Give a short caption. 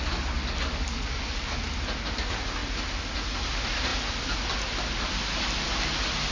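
Steady rain falling on wet asphalt, an even hiss without pause.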